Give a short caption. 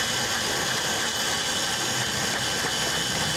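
Electric burr coffee grinder's motor running steadily as it grinds coffee beans.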